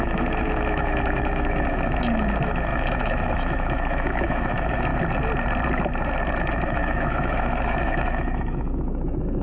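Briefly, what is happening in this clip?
A boat engine heard underwater.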